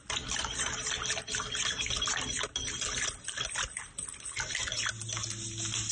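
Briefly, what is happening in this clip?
Small hand whisk beating a milky liquid mixture in a glass bowl.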